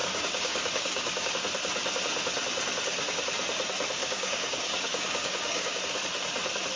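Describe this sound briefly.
Metal lathe running steadily, its chuck spinning a brass cylinder blank while it is drilled from the tailstock.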